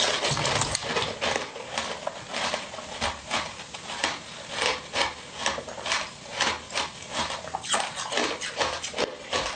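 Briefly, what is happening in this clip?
Close-miked mouth sounds of a person biting, sucking and chewing soft jelly: a fast, continuous run of wet smacks, clicks and squelches.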